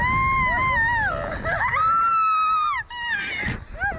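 Two long, high screams from riders on a SlingShot reverse-bungee ride, one after the other, the second pitched higher and breaking off about three seconds in. A low rumble of wind on the microphone runs underneath.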